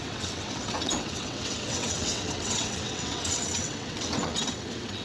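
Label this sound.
drill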